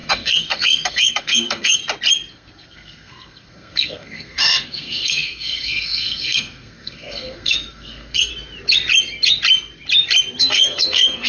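Javan myna singing: a quick run of sharp clicking notes, about five a second, then a short pause, a single loud call, and more varied chattering and sharp notes.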